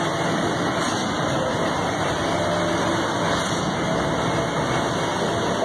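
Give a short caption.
Steady drone of heavy construction-machinery engines running on a concrete pour.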